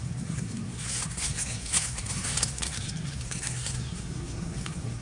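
Dry leaves crackling and rustling as a baby macaque grabs and tugs at a bundle of dead leaves, with the sharpest crackles between one and a half and two and a half seconds in, over a steady low background rumble.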